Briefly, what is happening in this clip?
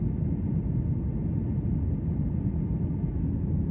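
Boeing 737-800 cabin noise: the steady, deep rumble of its CFM56 jet engines and the airflow, heard from inside the cabin.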